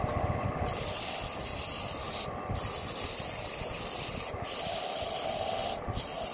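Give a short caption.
Hand-held turning chisel cutting the outside of a spinning wooden bowl blank on a wood lathe: a continuous scraping, rasping hiss of shavings coming off.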